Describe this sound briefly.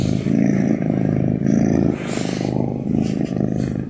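Kitten purring softly and steadily while being stroked.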